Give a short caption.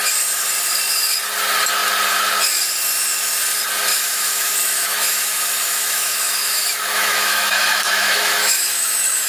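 Band saw running steadily while ripping walnut and purpleheart boards into strips, the cutting noise swelling several times as the blade goes through the wood.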